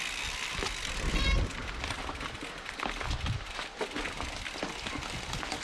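Mountain bike rolling down a rough gravel and leaf-covered trail: steady tyre noise with the bike rattling and clicking over bumps, and a heavier thump with a brief squeak about a second in.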